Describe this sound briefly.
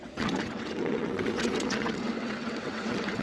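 A 2021 Scott Spark 970 full-suspension mountain bike riding down a rough dirt trail: tyres rolling and rattling over the ground with the bike clattering.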